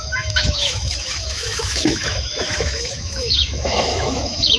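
Pond water sloshing and trickling around a magnet-fishing rope and magnet as they go back into the water, with one sharp knock about two seconds in.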